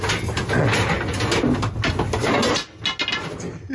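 Cardboard boxes and wooden boards being shifted and dragged, with irregular knocks and scraping; a low hum underneath stops a little before the end.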